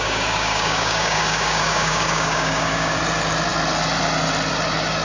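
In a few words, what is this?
tractor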